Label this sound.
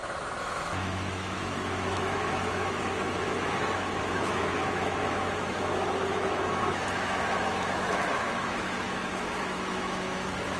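engine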